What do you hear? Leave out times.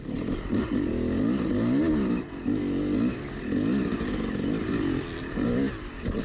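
Yamaha YZ250 two-stroke dirt bike engine revving up and down as the throttle is worked over a rough, rutted trail, with brief dips where the throttle is chopped.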